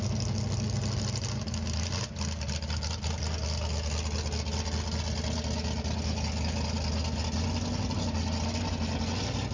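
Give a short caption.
Engines of an Oldsmobile Cutlass and a Chevrolet G-body drag car running at the starting line before a race.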